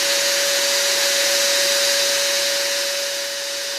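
Electric balloon inflator running steadily, its motor whine held at one pitch under the hiss of air rushing into a latex balloon; it is switched off at the very end and its pitch starts to drop.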